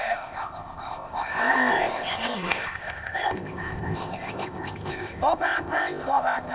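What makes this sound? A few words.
crowd voices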